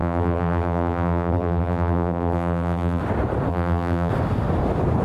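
Wind blowing hard across the microphone, a steady loud rushing, with waves breaking on a sandy shore under it.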